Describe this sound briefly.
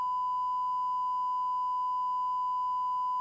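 Videotape line-up test tone accompanying SMPTE colour bars.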